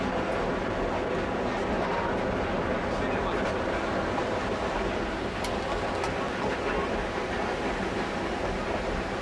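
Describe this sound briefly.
Narrow-gauge passenger train rolling along the track, heard from an open coach window: a steady noise of the wheels on the rails with clicking of the rail joints.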